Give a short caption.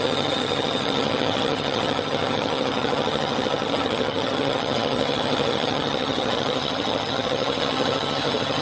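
Electric stand-mounted diamond core drill running steadily under load, its water-cooled core bit cutting into a bituminous (DBM) road surface, with a high, steady motor whine.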